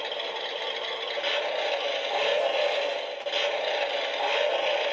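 Tyco Mattel Super Sound slot-car layout switched on and running: a loud, steady whirring, rattling noise that starts abruptly.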